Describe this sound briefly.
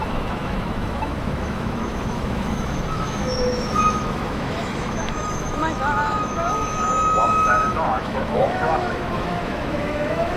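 Busy downtown intersection ambience.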